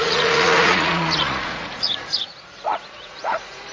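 Small delivery van's engine running as the van drives off, fading away after the first couple of seconds, with birds chirping throughout and two short louder calls near the end.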